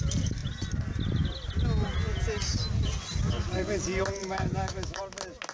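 Outdoor ambience of people talking, with a bird's short high trill about a second in. Heavy low rumble, like wind on the microphone, runs through the first few seconds.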